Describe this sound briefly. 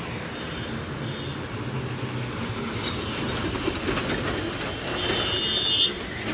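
Heavy diesel goods trucks and motorbikes driving past, the engine hum building as a truck approaches. Truck horns sound over the traffic.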